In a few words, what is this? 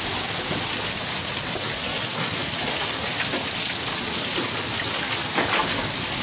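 hail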